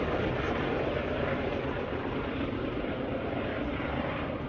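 Diesel-electric freight locomotives working hard under load, climbing a 1% grade: a steady low engine rumble that eases slightly toward the end.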